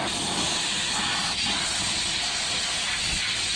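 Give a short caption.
Compressed air hissing steadily from an air-compressor blow gun, blasting soapy water and dirt off the fuel pump lid and the top of the fuel tank.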